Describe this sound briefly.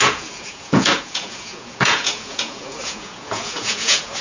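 Wooden rolling pin rolling out thin pizza dough on a flat tray, with softer rubbing and four sharp knocks against the tray and table.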